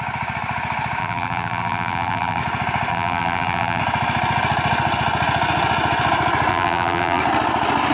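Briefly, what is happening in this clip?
Single-cylinder diesel engine of a two-wheel power tiller running steadily under load while it tills the soil.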